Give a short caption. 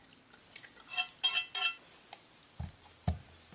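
A spoon stirring and scraping in a dish in several spells, with a few clinks, likely dissolving gelatin into a coconut jelly mixture.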